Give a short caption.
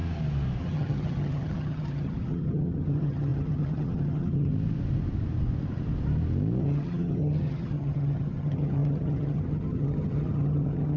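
Japanese performance car engines, among them a Nissan 350Z and a Subaru Impreza, pulling away at low speed one after another, the drivers blipping the revs several times so the engine note rises and falls.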